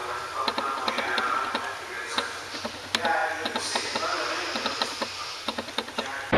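Room tone with faint, indistinct voices and scattered light clicks. Near the end a loud propeller aircraft engine sound cuts in abruptly.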